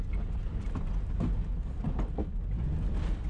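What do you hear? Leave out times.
Cabin rumble of a Mazda MX-5 driving over a rough wet-clay track, with scattered knocks and rattles.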